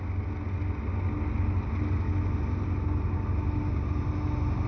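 Diesel locomotives of a freight train, a Canadian Pacific GE ES44AC in the lead, running past under power: a steady low rumble with a steady droning tone over it, slowly growing a little louder.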